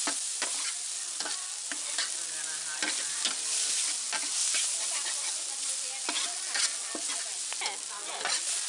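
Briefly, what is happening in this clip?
Noodles, bean sprouts and chives sizzling in a large wok while a metal spatula stirs and tosses them, the spatula scraping and clacking against the pan again and again over a steady frying hiss.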